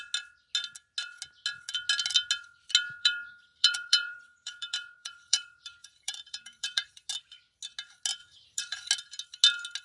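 Metal spoon stirring in a glass jar of water, striking the glass again and again in quick, uneven ringing clinks as succinic acid crystals are stirred in to dissolve.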